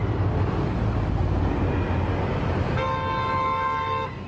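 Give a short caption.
Steady city street traffic noise.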